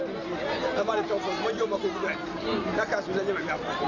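A man speaking, with other voices chattering around him and a steady low hum that stops about three seconds in.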